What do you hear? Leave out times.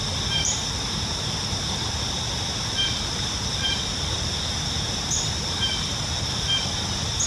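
Steady chorus of crickets and other insects, a continuous shrill trill in two high bands.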